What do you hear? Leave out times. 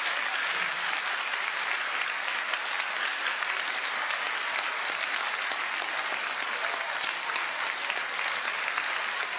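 Audience applauding steadily.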